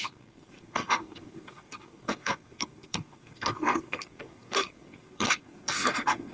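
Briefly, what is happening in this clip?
Trading cards being handled on a table.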